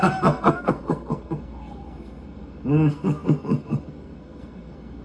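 A man laughing in a quick run of short pulses for about two seconds, then a second, shorter laugh about two and a half seconds in. A single sharp click near the end.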